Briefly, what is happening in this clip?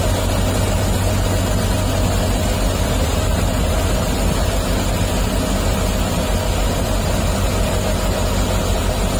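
Diesel engines of heavy road-construction machinery running steadily, with a motor grader close by and an excavator working beyond.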